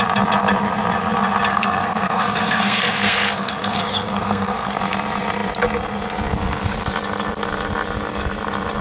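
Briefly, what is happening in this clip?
Thin stream of water pouring from a metal pipe into a plastic tub: a steady trickle and splash with many small drip-like clicks.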